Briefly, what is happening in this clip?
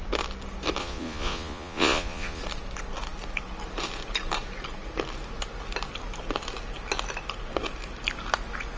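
Close-miked eating sounds: wet chewing of noodles.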